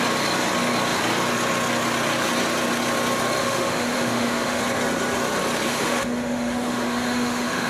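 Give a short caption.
Gas engine of a two-stage snowblower running steadily under load as its auger chews through deep snow and the chute throws it out.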